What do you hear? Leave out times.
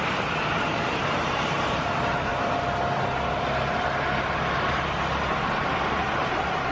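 Boeing 737-800's two CFM56 turbofan engines at takeoff thrust, a loud, steady noise as the jet rolls down the runway and lifts off.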